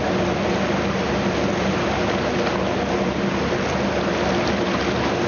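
Steady drone of a ship's engine, with a constant low hum, over the wash of choppy water and some wind.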